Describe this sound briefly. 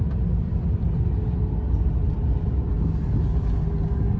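Classic Volkswagen Bus under way, heard from inside the cabin: the rear-mounted air-cooled flat-four engine runs with a low rumble, its note rising several times as the bus gathers speed.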